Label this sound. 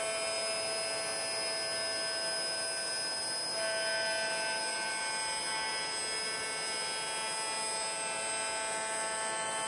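milling spindle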